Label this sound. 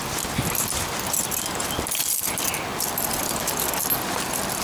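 metal jingling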